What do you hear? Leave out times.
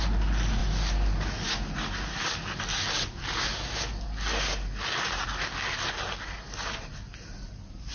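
Paper towel rustling and crackling as it wipes over freshly tattooed skin, in short irregular scrapes.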